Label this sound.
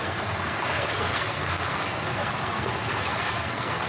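stream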